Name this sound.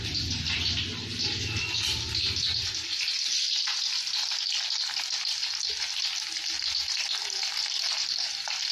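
frying egg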